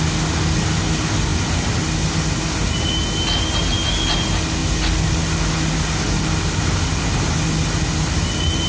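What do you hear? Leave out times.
Wheat pouring in a steady stream from a tipped trailer body through the steel grating of a silo intake pit: a continuous hiss over a steady low hum.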